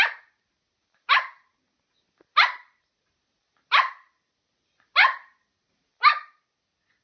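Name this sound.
dog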